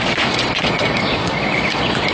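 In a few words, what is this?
handling noise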